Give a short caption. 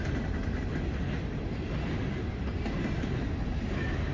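Norfolk Southern coal hopper cars of a freight train rolling past close by, a steady heavy rumble with the wheels clacking over the rail joints.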